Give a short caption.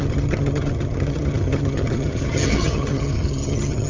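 Steady low road and engine rumble inside a moving car's cabin, with a few short clicks.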